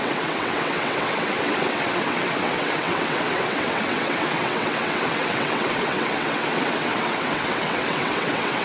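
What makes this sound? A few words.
creek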